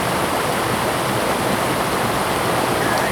Maopukeng River, 埔里鎮桃米里 - Stream and Birds
Stream and Birds
Zoom H2n MS+XY
Puli Township, 桃米巷11-3號, 7 October 2015, ~06:00